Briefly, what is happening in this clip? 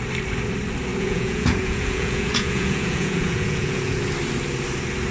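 A 2.8 kW electric outboard motor running at a steady speed, a steady hum with a held tone under the rush of water and wind.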